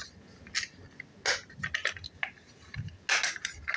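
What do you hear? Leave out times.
Plastic toy train being taken apart by hand with a screwdriver: scattered small clicks and taps of the screwdriver and plastic parts.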